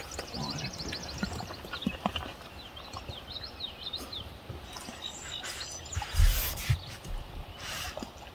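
Moose feeding in a pond, with water splashing and dripping as it lifts its head from the water. Small birds chirp rapidly through the first few seconds, and a low thump with a rush of noise comes a little past the middle.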